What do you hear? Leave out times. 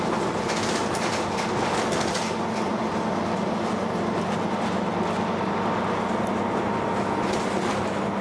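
Dennis Arrow double-decker bus with a ZF automatic gearbox, heard from inside the saloon while under way: the engine and driveline run steadily with a thin whine that creeps slowly up in pitch. Occasional rattles and bumps come from the body.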